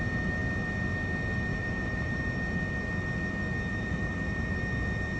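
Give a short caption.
Airbus H145 helicopter in climbing flight, heard from on board: a steady loud rumble of rotor and engines with a constant high-pitched turbine whine over it.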